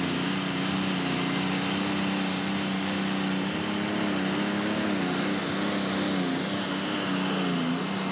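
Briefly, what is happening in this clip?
Super stock pulling tractor's engine at full throttle while it pulls the weight-transfer sled, loud and continuous.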